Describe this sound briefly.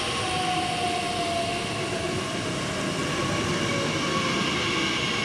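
Bombardier Talent 2 (class 1442) electric multiple unit running along the platform and slowing, its traction motors giving a whine of several tones that slowly falls in pitch over a steady rumble of wheels on rail.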